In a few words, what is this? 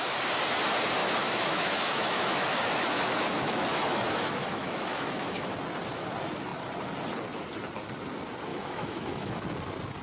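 rocket engine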